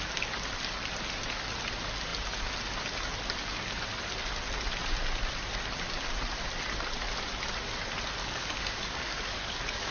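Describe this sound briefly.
Steady rain: an even, unbroken hiss of falling rain with scattered faint drop ticks.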